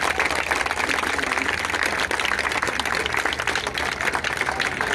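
Crowd applauding: many hands clapping at a steady rate.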